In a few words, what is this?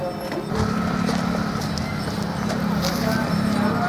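motorcycle engine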